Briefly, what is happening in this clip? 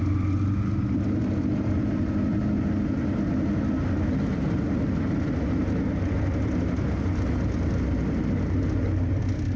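Dirt-track race car's engine heard from inside the cockpit at racing speed.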